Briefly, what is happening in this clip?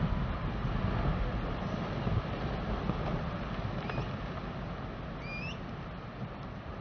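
Glacier calving.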